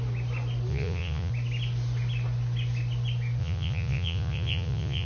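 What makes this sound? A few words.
duckling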